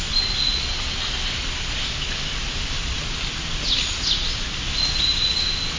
Schönbuch Nature Park, Heuberger Tor - Schönbuch Nature Park in early autumn
Naturpark Schönbuch im Frühherbst: Wind bewegt trockene Kastanienblätter im Baum und auf dem Boden, Vogel klopft gegen Baumrinde. Seltene 5 Minuten ohne Flugzeug-Geräusch.
Schönbuch Nature Park in early autumn: Wind moves dry chestnut leaves in the tree and on the ground, bird knocks against tree bark. Rare 5 minutes without aircraft noise.
Baden-Württemberg, Deutschland, 17 September 2019, 17:00